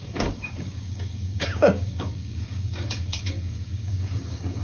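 Knocks and clicks of cabinet or closet doors being handled, the loudest just under two seconds in with a short sound falling in pitch, over a steady low hum.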